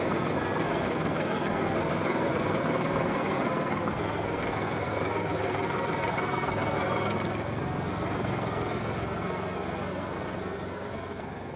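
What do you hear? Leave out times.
Tractor engine sound running steadily with a knocking rattle.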